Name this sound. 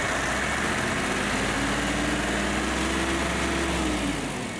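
diesel engine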